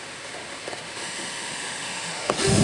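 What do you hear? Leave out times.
Cordless drill with a twist bit boring a hole through a kayak's plastic hull, the motor whirring steadily.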